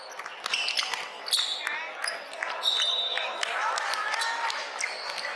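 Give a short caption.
Basketball bouncing repeatedly on a hardwood court in a large echoing hall.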